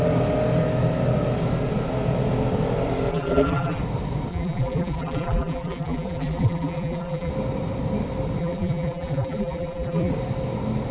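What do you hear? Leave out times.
Kawasaki Nippon Sharyo C751B metro train heard from inside the car as it accelerates.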